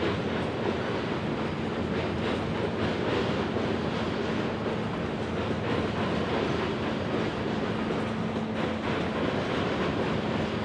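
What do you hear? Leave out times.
Freight train cars, boxcars and tank cars, rolling past: a steady rumble of steel wheels on rail, with clicking as the wheels cross rail joints.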